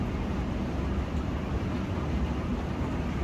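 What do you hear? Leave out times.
Steady, even hiss of heavy rain, with a Xiaomi handheld garment steamer running as it is pressed against cloth.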